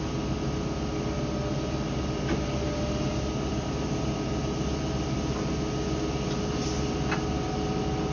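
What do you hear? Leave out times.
Steady low drone of a moving vehicle heard from inside, with a few faint clicks and rattles.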